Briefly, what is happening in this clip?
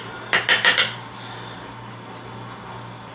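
A metal spoon clinking and scraping in quick runs of clicks as ground coffee is scooped from a wooden grinder drawer and tipped into a glass brewer bowl, with short pauses between the runs.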